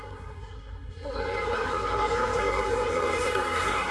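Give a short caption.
Escanaba & Lake Superior locomotive 501's air horn blowing for a road crossing.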